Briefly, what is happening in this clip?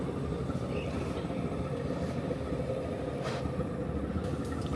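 Gas burner of a clay tanoor bread oven running with a steady low roar and a steady hum, with a few light knocks of metal tongs against the oven.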